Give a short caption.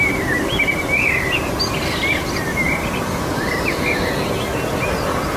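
Outdoor ambience: a steady background hiss with small birds chirping on and off.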